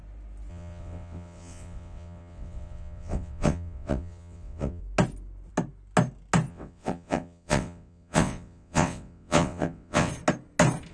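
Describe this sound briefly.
Small hammer driving a thin nail into a sweet chestnut board.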